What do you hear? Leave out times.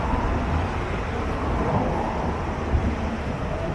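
Road traffic on a wide multi-lane road, vehicles passing in a steady stream.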